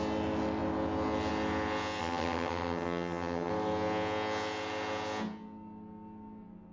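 Cruise ship's horn sounding one long blast of about five and a half seconds that cuts off suddenly, with a fainter hum after it. The long blast closes the general emergency signal (seven short blasts and one long) of a passenger muster drill.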